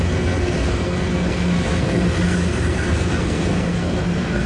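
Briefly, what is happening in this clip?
Freight train's covered hopper cars rolling past over a level crossing, steel wheels running on the rails, loud and steady.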